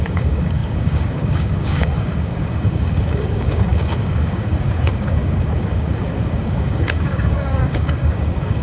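Steady, high-pitched chorus of insects such as crickets or cicadas droning without a break, over a low steady rumble, with a few faint clicks, the sharpest about seven seconds in.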